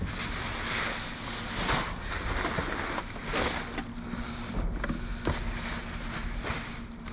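Plastic trash bags and cardboard rustling and crinkling as they are handled and pushed aside, with irregular sharp crackles and knocks. A faint steady low hum runs underneath.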